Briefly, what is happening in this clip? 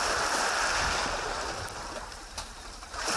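Small waves breaking and washing up a shingle beach.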